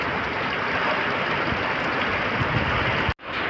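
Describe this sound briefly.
Heavy rain pouring steadily, a dense continuous hiss of rain on the ground and roofs.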